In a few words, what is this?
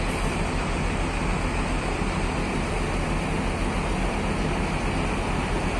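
bus engine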